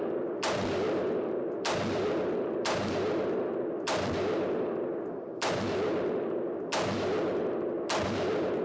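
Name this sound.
rifle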